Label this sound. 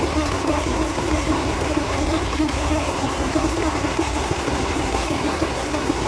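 diesel engine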